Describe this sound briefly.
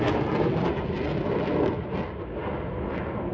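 F-15 fighter jet passing low.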